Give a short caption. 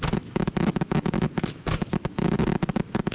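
Fireworks finale fired from racks at close range: a couple of separate launches.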